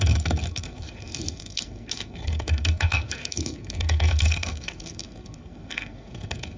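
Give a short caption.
Knife blade cutting and scraping through bars of dry soap in repeated strokes, with crisp crunching as chunks and flakes break away.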